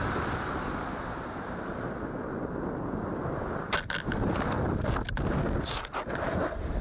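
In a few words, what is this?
model rocket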